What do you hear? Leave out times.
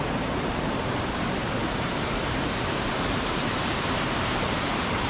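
Bash Bish Falls, a waterfall whose final drop is 60 to 80 feet, pouring heavily into its pool: a steady, loud rush of falling water.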